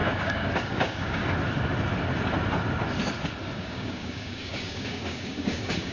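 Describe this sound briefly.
Passenger train running along the line: steel wheels rolling on the rails with a steady rumble and the clickety-clack of wheels over rail joints.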